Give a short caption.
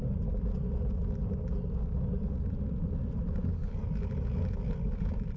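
Steady loud rumble of wind buffeting the microphone and tyres rolling over rough ground, picked up by a camera on a cyclocross bike being raced.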